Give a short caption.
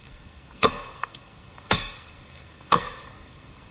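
Hatchet chopping wood.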